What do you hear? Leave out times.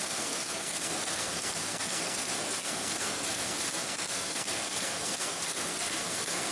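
Automatic mini-cone forming machine running at production speed.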